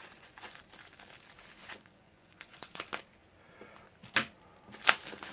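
Bubble wrap and plastic packaging crinkling and tearing as it is cut and pulled open by hand, with scattered crackles and two sharper ones in the second half.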